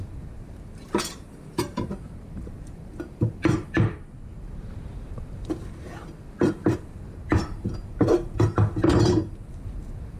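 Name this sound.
knife and cutting board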